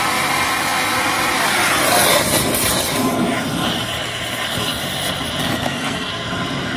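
Oxy-acetylene torch flame hissing steadily as it heats a rusted leaf-spring bolt and nut to get the nut red hot and free it.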